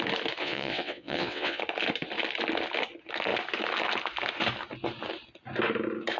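A clear plastic bag holding half a kilo of glass seed beads crinkling and crackling as it is squeezed and turned over in the hands, in several runs with short pauses.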